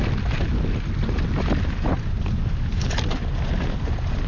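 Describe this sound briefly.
Heavy wind noise buffeting the microphone of a camera on a moving cyclocross bike, with scattered clicks and rattles from the bike over rough ground.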